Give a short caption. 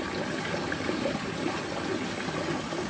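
A steady, even, water-like rushing noise that runs without breaks or distinct events.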